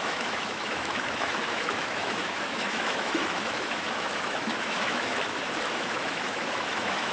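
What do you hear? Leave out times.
Shallow rocky stream rushing over a small cascade between boulders: a steady, even rush and splash of flowing water.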